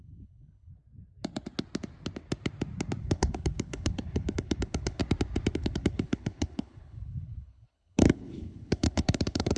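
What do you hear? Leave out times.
Winda Chroma Chameleon Premium, a 99-shot 500-gram zipper cake, firing.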